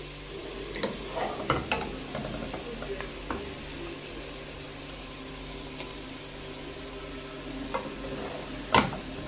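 Chopped onions and blended pepper paste frying in oil in a pot, sizzling quietly while a wooden spoon stirs and scrapes through them. There are scattered light knocks of the spoon, with one sharp knock about eight and a half seconds in.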